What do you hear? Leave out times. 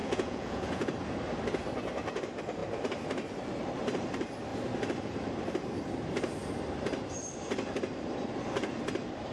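Double-stack container cars of a Norfolk Southern freight train rolling past at speed: a steady rumble of wheels on rail, with repeated clicks as the wheels pass over rail joints.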